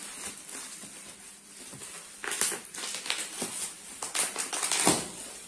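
Plastic bubble wrap crinkling and rustling as it is unwrapped by hand, in irregular crackly bursts that grow louder about halfway through.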